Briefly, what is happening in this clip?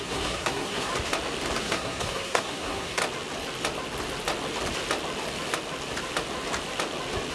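Vegetable packing line running: the steady mechanical noise of conveyor belts and a roller inspection conveyor carrying bell peppers.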